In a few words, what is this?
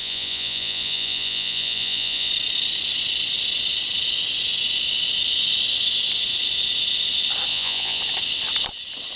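cicada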